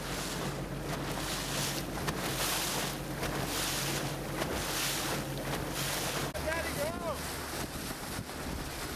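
Wind buffeting the microphone over choppy water, under a steady low motor drone that drops in pitch about six and a half seconds in. Just after, two short rising-and-falling calls.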